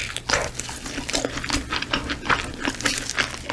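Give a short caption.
Close-miked chewing and biting of cooked frog meat: a steady run of small wet clicks, smacks and crunches from the mouth.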